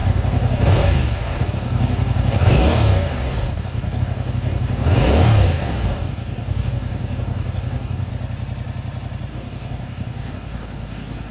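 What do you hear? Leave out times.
2023 Yamaha YZF-R7's 689 cc parallel-twin engine idling steadily.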